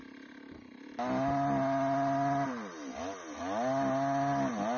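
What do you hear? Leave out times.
Two-stroke chainsaw.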